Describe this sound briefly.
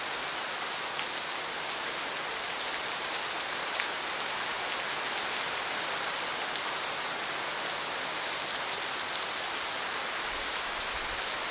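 Steady rain falling: a dense, even hiss, strongest in the high range, with sharp ticks of single drops scattered through it.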